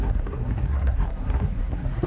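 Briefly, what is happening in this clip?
Heavy wind buffeting on a phone microphone in a moving car, over a steady low rumble of road and engine noise.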